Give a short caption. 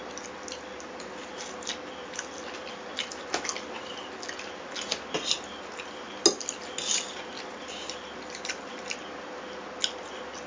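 Metal forks clinking and scraping on stainless steel plates as two people eat noodles, in irregular sharp clicks over a faint steady hum.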